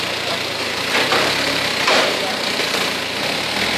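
Toyota 3.5-ton forklift with a bale clamp, its engine running steadily as it drives and turns, with a sharp knock about two seconds in.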